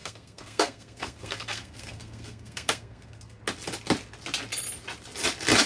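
Plastic bubble wrap being pulled, crumpled and torn by hand, giving irregular sharp crackles and clicks. A louder rush of crinkling and tearing comes near the end.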